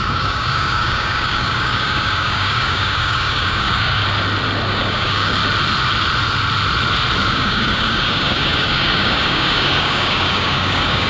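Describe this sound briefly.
Zip-line trolley running fast along its steel cable: a steady whine from the pulley wheels over heavy wind rumble on the microphone.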